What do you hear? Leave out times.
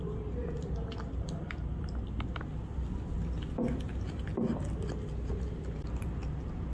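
Cat chewing soaked dried pollock pieces from a ceramic bowl, with many faint wet clicks.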